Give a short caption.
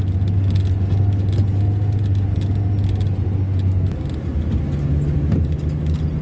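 A vehicle's engine and road noise heard from inside the cab while driving, a steady low drone.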